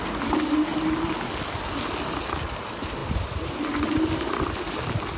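Electric scooter rattling and rumbling over a bumpy dirt trail, with irregular knocks from the jolts and wind buffeting the microphone. A short low hum rises out of the noise a few times.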